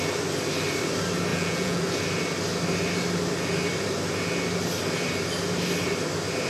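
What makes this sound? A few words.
machine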